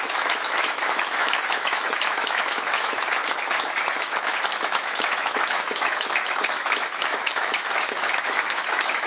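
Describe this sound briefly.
A large group of people applauding, many hands clapping at once in a dense, steady patter. It starts abruptly and stays loud.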